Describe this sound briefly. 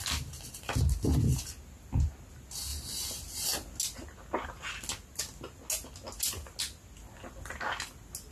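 Hands tearing a large orange apart, ripping the thick peel and pith in a run of short, sharp crackles and rips.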